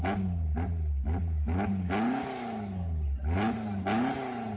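Suzuki Katana's petrol engine revved repeatedly while standing still, heard at the tailpipe: quick throttle blips about two a second, then longer revs that climb and fall back.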